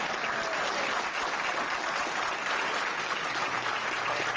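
Audience applause: many people clapping steadily and densely, without a break.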